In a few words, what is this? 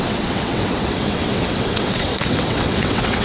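insect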